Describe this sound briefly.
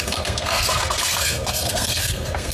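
Dry oats poured from a container onto a ceramic plate.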